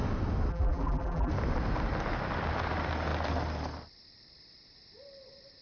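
An SUV driving along a dirt road: engine and tyres on the loose surface, a steady noise heavy in the low end. It cuts off abruptly about three and a half seconds in, leaving quiet.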